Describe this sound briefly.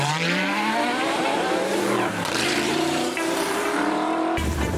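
A sports car's engine revving hard as it accelerates on a race track, the pitch climbing again and again through the gears.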